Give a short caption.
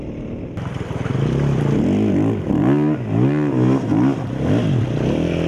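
Dirt bike engines revving, the pitch rising and falling with the throttle as the bikes climb rough ground.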